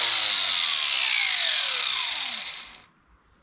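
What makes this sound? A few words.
angle grinder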